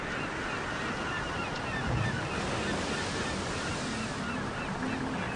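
Waves washing and wind, with many short bird calls repeating over them.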